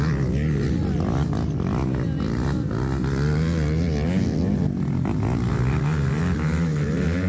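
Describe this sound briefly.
Motocross dirt bikes racing on the track, their engines revving up and down.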